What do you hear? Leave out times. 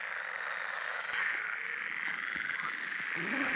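A chorus of frogs croaking from a pond.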